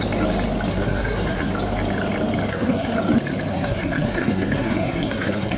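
Aquarium water circulation trickling and bubbling steadily over a low steady hum, with a couple of faint knocks just past halfway.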